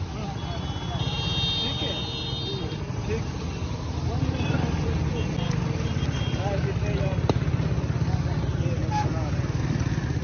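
Steady low rumble of motor traffic with voices talking in the background. A vehicle horn sounds for under two seconds about a second in.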